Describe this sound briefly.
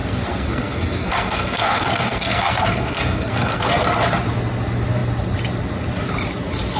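Eating noises.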